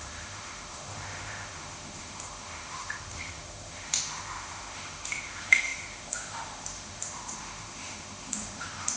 Père-Lachaise, Paris, France - Crematorium Cistern - Père Lachaise Cemetery
Recorded with a pair of DPA 4060s and a Marantz PMD661.